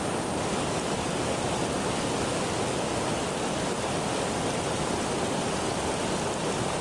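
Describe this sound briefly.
Fast-flowing stream water rushing, a loud, steady, even roar with no breaks.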